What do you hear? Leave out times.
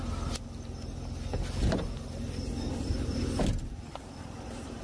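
Low steady rumble of a car driving.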